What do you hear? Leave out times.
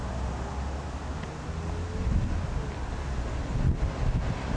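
A steady low outdoor rumble, like wind on the microphone or distant traffic, with a few faint clicks.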